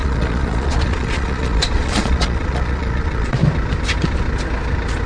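Delivery van's engine idling steadily, with two sharp knocks about two seconds in and again a second and a half later.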